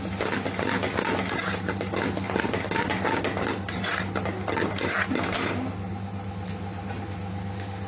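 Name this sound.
spoon stirring pan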